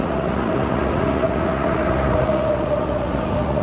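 Steady vehicle noise with a held whine that sinks slowly in pitch, like a heavy vehicle's engine running nearby.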